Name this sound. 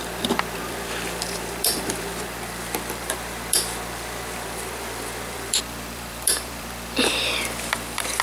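relay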